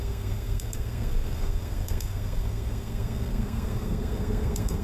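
Computer mouse button clicking three times, each click a quick pair of sharp ticks, spread out over several seconds, over a faint low hum.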